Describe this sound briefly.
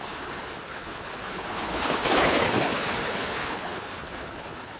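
Ocean waves breaking on a beach.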